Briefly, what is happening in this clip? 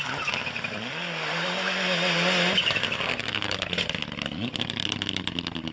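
Rally car engines at full throttle.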